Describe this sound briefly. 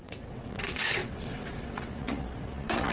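Scattered metallic clinks and clicks of hand tools, a breaker bar with socket and a wrench, working on the nut and bolt at the strut's lower mount, over a steady low background hum.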